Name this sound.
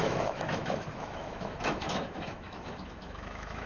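tractor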